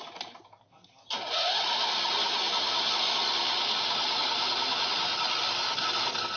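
A 2006 Huskee lawn tractor being started with the key: after a short pause, the starter cranks the engine with a rising whir about a second in, then runs steadily for several seconds while the key is held.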